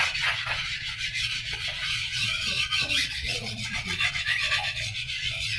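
A kitchen knife being sharpened, its blade rubbed back and forth in quick, even rasping strokes.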